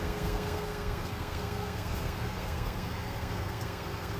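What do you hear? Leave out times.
Bus engine and road noise heard from inside the bus cabin while it drives along a highway: a steady low rumble.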